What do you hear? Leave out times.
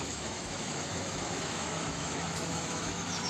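UD Trucks tractor unit hauling a fuel tank trailer, driving past with a steady engine rumble and road noise.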